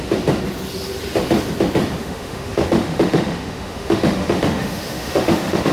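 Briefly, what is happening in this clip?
JR East E233 series electric train pulling away from a platform. The inverter-driven traction motors whine, rising in pitch as it accelerates, and the wheels clack over rail joints in quick pairs that come faster and faster.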